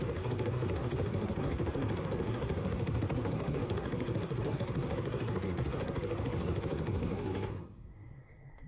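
Multi-head computer embroidery machine stitching at speed: a steady, dense mechanical clatter of the needle heads. It cuts off abruptly about seven seconds in, giving way to a much quieter, duller sound with a faint steady high tone.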